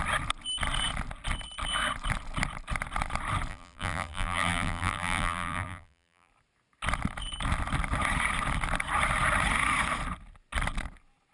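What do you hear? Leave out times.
Traxxas E-Revo electric RC monster truck driving through snow: its motor running and its tyres churning and spraying snow. The sound breaks off briefly several times.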